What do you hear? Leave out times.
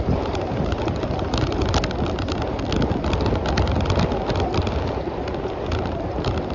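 Bicycle riding on a paved road: steady tyre and wind noise with frequent small clicks and rattles.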